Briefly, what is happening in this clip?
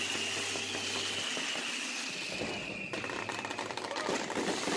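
Fireworks burning: a steady hiss of spark fountains.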